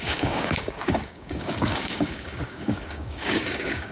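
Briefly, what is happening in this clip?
Footsteps crunching through dry fallen leaves on the forest floor, irregular.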